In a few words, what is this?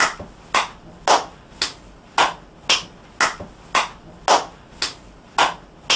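clapping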